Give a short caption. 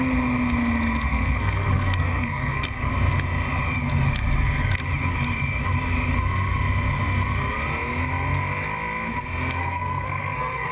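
Racing motorcycle engine at full throttle, its pitch climbing in repeated runs and dropping between them as it shifts up through the gears and slows for corners.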